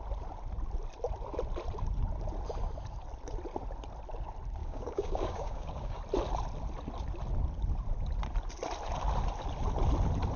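Wind buffeting the microphone over small waves lapping on shoreline rocks, with handling knocks. A burst of splashing about nine seconds in as a largemouth bass is released into the water.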